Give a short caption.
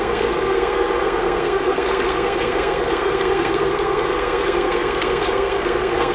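A spoon stirring thick, cheesy macaroni and ground beef in an enameled pot, wet squelching with small ticks of the spoon, steady throughout. Under it runs the steady hum of the induction cooktop, which is still on.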